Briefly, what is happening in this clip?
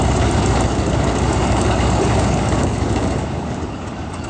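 CAC Wirraway's Pratt & Whitney R-1340 Wasp nine-cylinder radial engine and propeller running at idle, soon after starting.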